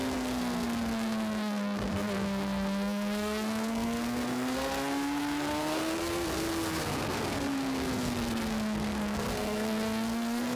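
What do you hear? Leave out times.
Sport motorcycle engine heard from onboard at track pace. Its pitch climbs and falls over and over as the rider accelerates out of corners and rolls off into them, over constant wind rush on the microphone.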